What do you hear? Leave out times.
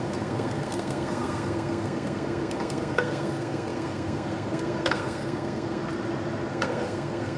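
Egg omelette sizzling in oil in a nonstick pan, over a steady low hum.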